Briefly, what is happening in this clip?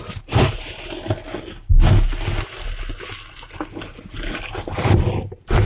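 Plastic garbage bags rustling and crinkling as a hand pulls and squeezes them, with irregular dull thumps of handling.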